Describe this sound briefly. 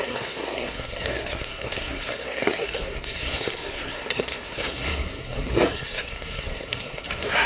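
Tisa cross-country skis sliding and swishing over snow at a steady glide.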